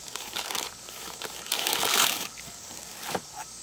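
Packing paper and plastic wrap crinkling as they are handled and pulled away by hand, in uneven rustling bursts, the loudest about two seconds in.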